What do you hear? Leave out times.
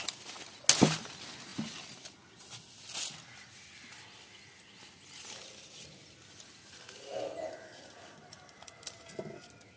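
Steel scissors snipping guava stems.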